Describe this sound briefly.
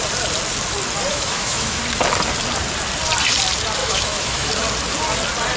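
Floured chicken pieces frying in a pan of hot oil over a wood fire.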